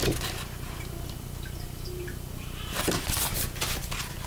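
Picture book pages being handled and turned: a few short paper rustles and flicks about three seconds in, over a low steady room hum.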